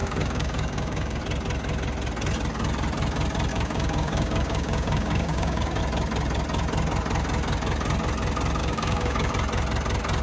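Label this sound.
tractor engine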